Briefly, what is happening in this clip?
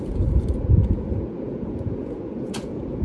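Small plastic bags crinkling and rustling, with irregular clicks and a few light knocks as jewelry findings are handled and sorted, over a steady low hum.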